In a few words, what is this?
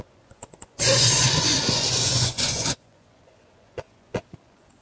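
servo motor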